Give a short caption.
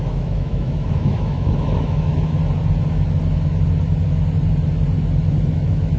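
Diesel truck engine idling steadily, a low even hum that does not change.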